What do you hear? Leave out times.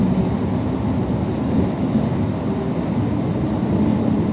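Suburban electric train running slowly alongside a platform, heard from inside the carriage: a steady low rumble with a faint steady hum.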